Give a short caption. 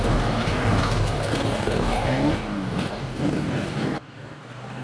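Enduro dirt bike engines revving hard as riders pass, with the pitch climbing and dropping through gear changes.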